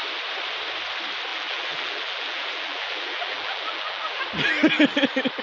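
Steady rush of flowing water, like a stream running over rocks. About four and a half seconds in, a person's voice cuts in with a few short words.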